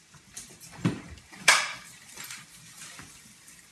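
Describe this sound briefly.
A small puppy yapping as it chases a broom on a tiled floor, with scuffling and knocks from the broom.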